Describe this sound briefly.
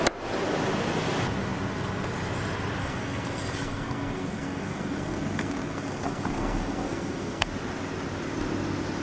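Cleaver chopping grilled chicken on a wooden board.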